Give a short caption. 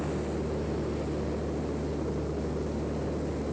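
Light propeller airplane's engine and propeller droning steadily at cruise, heard from inside the cabin with rushing air noise over it.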